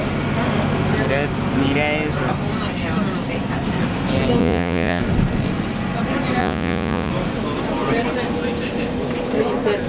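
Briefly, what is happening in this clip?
Airport apron shuttle bus driving, its engine running with a steady low hum, heard from inside the cabin with passengers chatting.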